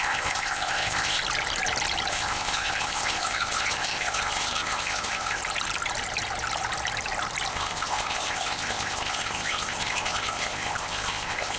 Hoellegrundsbach near Bonaforth, Deutschland - 140809HoellegrundsbachMitte
placing the microphone on a stone in the stream, which doesn't has much water because of summer. Rode NT4 and Fostex FR2
Hann. Münden, Germany, August 2014